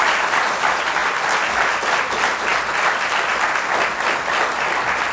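Audience applauding: dense, steady clapping at an even loudness.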